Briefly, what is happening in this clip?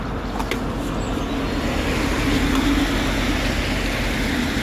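A car passing slowly along a wet street.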